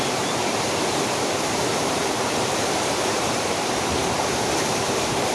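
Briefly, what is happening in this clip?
Steady rush of a fast, silt-laden river running over rocky rapids.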